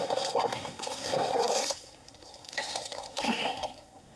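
Light metal clinks and clicks of steel bolts being handled and fitted by hand at the centre of an LS engine's adapter flywheel. A busier run of small clinks comes first, then a few separate clicks.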